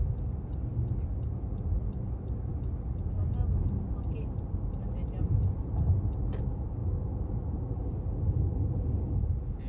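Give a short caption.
Road and engine noise heard inside the cabin of a car driving at expressway speed: a steady low rumble with a few faint clicks.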